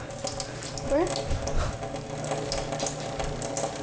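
Thin stream of water from a kitchen faucet falling into a stainless steel sink basin, with an irregular crackle of small splashes.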